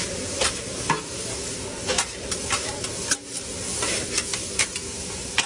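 Onions, peppers and blocks of shaved steak sizzling on a hot flat-top griddle, with metal spatulas scraping and clacking against the steel in sharp, irregular strikes as the onions are tossed.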